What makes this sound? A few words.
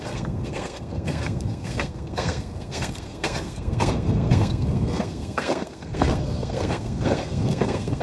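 footsteps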